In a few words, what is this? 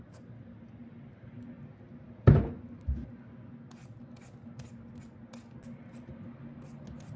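vegetable peeler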